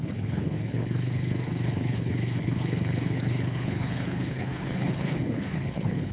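Motorcycle engine running steadily under way, heard from the rider's seat, over an even rush of road and wind noise. The engine note grows stronger about a second in and eases off a little near the end.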